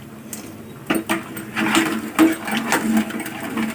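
Metal spoon stirring thick kheer in a metal pot, scraping along the pot and knocking against its sides. It starts about a second in as a run of irregular clinks and scrapes, the loudest knock a little past the middle.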